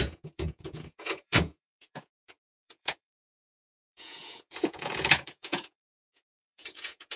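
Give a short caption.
Metal clicking, scraping and clattering from hands-on assembly work on a portable table saw and its stand.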